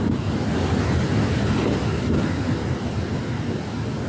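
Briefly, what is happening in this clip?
Handling noise on a phone's microphone.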